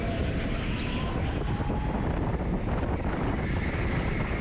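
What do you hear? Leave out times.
Electric go-kart running at speed, heard on board.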